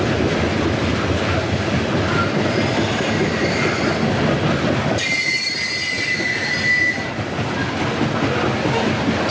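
Steel wheels of Norfolk Southern coal hopper cars rolling steadily over the rail with a continuous rumble and clatter. About four and a half seconds in, a high wheel squeal rings out for about two seconds, and a brief squeal comes again near the end.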